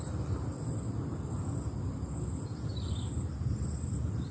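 Insects trilling high and thin, the trill pulsing on and off every second or so, over a faint low rumble.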